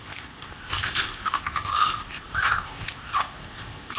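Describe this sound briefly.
Close-up eating sounds of french fries being bitten and chewed.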